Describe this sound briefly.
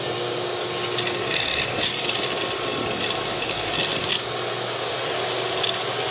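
Vacuum cleaner running steadily, sucking kite string through an electrical conduit run, with light clicks and rattles from the spool of string as it is handled and pays out.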